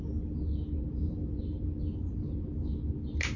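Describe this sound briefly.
A hand-held lighter being clicked to light a beeswax candle's wick.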